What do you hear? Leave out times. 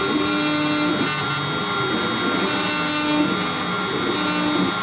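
Shapeoko CNC router milling wood.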